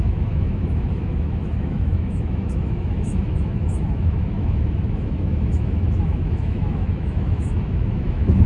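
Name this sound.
car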